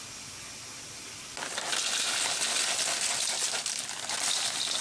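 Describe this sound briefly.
Kitchen sounds: a steady low hum.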